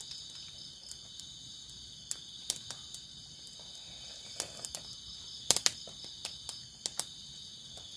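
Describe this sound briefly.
A steady chorus of night insects chirring at a high pitch, with scattered sharp clicks and taps over it.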